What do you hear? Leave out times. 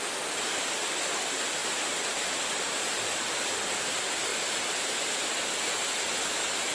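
Loud, steady rush of fast water from a waterfall and its rapids.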